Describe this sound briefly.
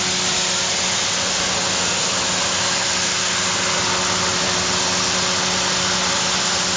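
Fiorentini EcoSmart ride-on floor scrubber-dryer running, its brush and suction motors giving a steady hum under a broad hiss.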